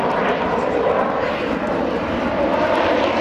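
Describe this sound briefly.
A Sukhoi Su-30MKM fighter's twin AL-31FP turbofan jet engines during a low aerobatic display, a loud continuous noise that slowly shifts in pitch as the aircraft turns and changes distance.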